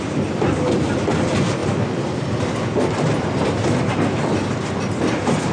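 A train of coal hopper wagons rolling past close by, a steady rumble with irregular sharp knocks as the wheels pass over rail joints.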